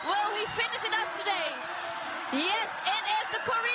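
Excited speaking voices that are not the English commentary, over a steady haze of crowd noise at the finish of an inline speed skating race.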